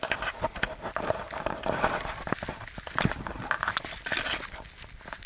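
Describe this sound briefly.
Rustling and crackling of tall grass brushing against a handheld camera as it is carried through, with clicks and knocks from handling.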